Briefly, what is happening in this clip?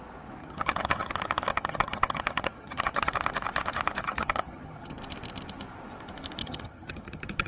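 Mechanical keyboard with XDA-profile keycaps being typed on. First come bursts of key presses that compare wine red and greywood switches.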